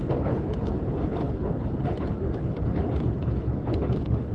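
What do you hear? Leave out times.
Electric commuter train running at speed, heard from inside the passenger car.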